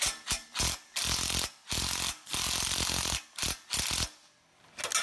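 A power tool run in a string of short and longer bursts, the longest almost a second, stopping a little past four seconds in.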